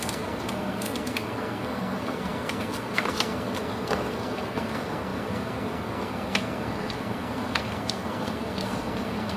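Photo prints being handled and pressed onto a wall: scattered faint paper clicks and rustles over a steady room hum.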